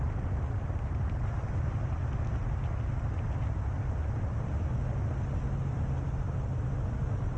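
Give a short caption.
Airflow of a hang glider in flight buffeting a wing-mounted camera's microphone: a loud, steady rumble of wind noise.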